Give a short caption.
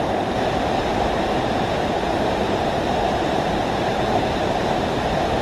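Water rushing steadily over a river spillway, an even, unbroken rush.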